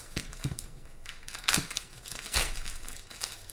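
Black plastic wrapper on a sports-card pack crinkling and crackling in irregular rustles as it is handled and unwrapped by hand.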